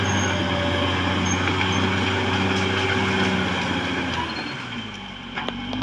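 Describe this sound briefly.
Caterpillar D6R XL crawler bulldozer's diesel engine working.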